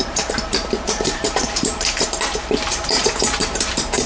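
A spoon stirring thick, sticky glue-and-shaving-cream slime in a bowl: irregular wet stirring noises with small clicks of the spoon against the bowl, the slime thickening as it is worked.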